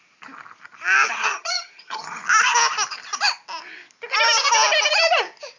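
Baby giggling and laughing in three high-pitched bursts, about half a second in, in the middle, and near the end.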